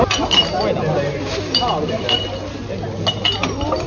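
Empty drink cans and bottles clinking against each other as collected litter is dropped into a plastic garbage bag: about half a dozen irregular, ringing clinks.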